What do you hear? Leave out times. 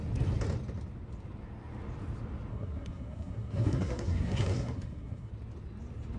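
Engine and road noise inside a moving London double-decker bus.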